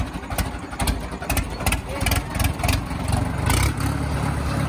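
Tractor's diesel engine running with a knocking clatter; about three and a half seconds in it settles into a louder, steadier low hum.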